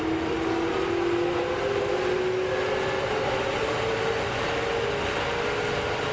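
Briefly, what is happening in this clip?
Keikyu Type 600 train's Mitsubishi GTO-VVVF inverter and traction motors whining, several tones slowly rising in pitch as the train accelerates, over a steady rumble of wheels on the track.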